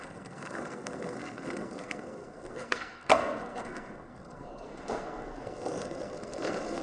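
Skateboard wheels rolling, with a sharp clack of the board about three seconds in and a softer one about two seconds later.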